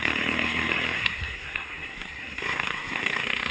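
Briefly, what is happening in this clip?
Racing lawnmower's Briggs & Stratton Vanguard engine running hard at high revs.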